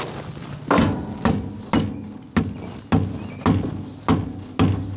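Steady hammer taps, about nine strikes at roughly two a second, on a heavy-truck driveshaft U-joint. They are tapping the U-joint bearing cups past the little tabs and into the yoke so the clamps can pull them home.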